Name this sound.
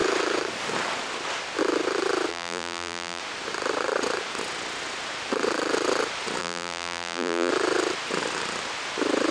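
cat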